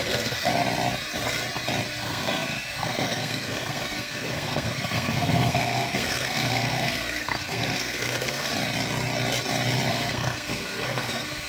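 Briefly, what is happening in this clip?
Electric hand mixer switching on and running steadily, its twin beaters churning thick spice-cake-and-pumpkin batter in a plastic bowl: a constant motor hum with irregular knocks and scrapes of the beaters against the bowl.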